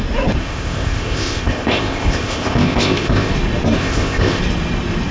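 Indian Railways passenger coach running along the track: its wheels clack over rail joints at uneven intervals, roughly two a second, over a steady low rumble.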